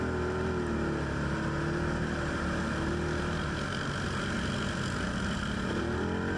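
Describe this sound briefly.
ATV engine running steadily under light throttle while riding, its pitch wavering slightly up and down, heard from the rider's seat.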